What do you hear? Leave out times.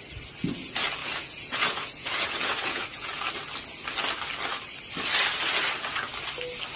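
Aluminium foil crinkling and rustling in irregular bursts as it is folded and wrapped by hand.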